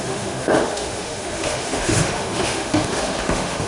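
A pan of okra and tomato stew simmering on the hob while a wooden spoon stirs it, with one sharp knock just under a second in and a few lighter taps later.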